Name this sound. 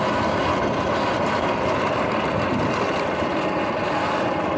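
electric motorbike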